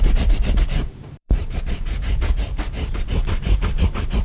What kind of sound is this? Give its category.
Sound effects > Objects / House appliances